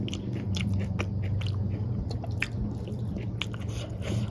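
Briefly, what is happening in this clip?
Close-up sounds of a person chewing and eating rice and vegetable curry by hand, with many small wet mouth clicks and a few sharper clicks.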